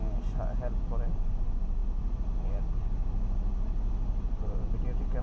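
Steady low rumble of an idling vehicle engine, with faint voices talking now and then.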